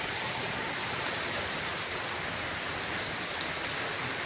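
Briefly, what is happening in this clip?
Heavy rain mixed with small hail pouring down in a steady hiss.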